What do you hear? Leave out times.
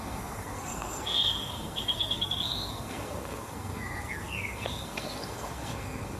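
A songbird singing two short warbled phrases.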